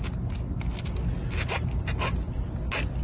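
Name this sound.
multi-tool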